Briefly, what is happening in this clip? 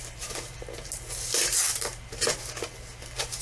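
Cardboard box being pried and torn open with a pencil: irregular scratching, small tearing and crinkling.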